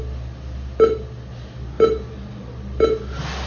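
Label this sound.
computer beep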